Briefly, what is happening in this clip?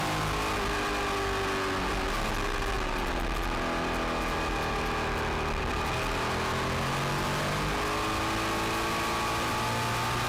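Ducati Monster 1100 EVO's air-cooled L-twin engine running hard on track, its revs falling and climbing again several times as the rider brakes, shifts and accelerates through corners, over a steady rush of wind noise.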